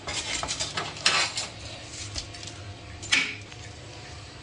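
Metal tongs clicking and scraping against a steel pot and a plate while lifting cooked shrimp out, in a few scattered clinks.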